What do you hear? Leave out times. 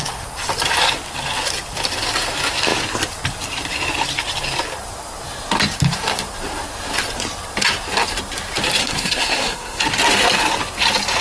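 Scattered knocks and scraping of hand tools and boots on cedar cants, with a few sharper knocks standing out.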